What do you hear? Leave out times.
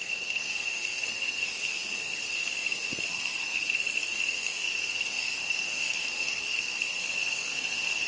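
Steady, unbroken high-pitched insect chorus of the forest.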